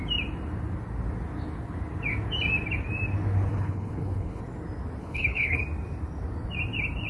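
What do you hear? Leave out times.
A small bird chirping.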